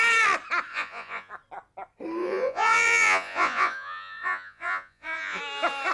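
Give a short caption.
Someone laughing hard and high-pitched.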